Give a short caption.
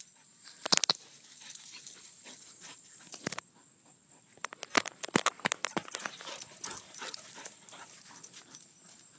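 An Airedale terrier running about, with scattered sharp knocks and rustles that come in clusters.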